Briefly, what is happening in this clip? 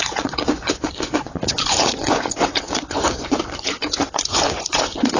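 Crispy coated fried chicken being bitten and chewed by two people: many irregular sharp crunches from the crust, mixed with chewing.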